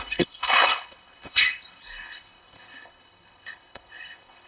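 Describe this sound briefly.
Irregular sharp knocks of a large knife chopping through a roasted duck onto a metal tray.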